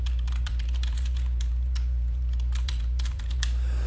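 Typing on a computer keyboard: a quick, uneven run of key clicks as a sentence is typed out, over a steady low hum.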